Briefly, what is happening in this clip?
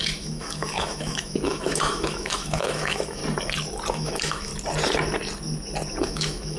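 Close mouth sounds of a person eating fried fish and rice by hand: irregular crunches and wet chewing, with a steady low hum underneath.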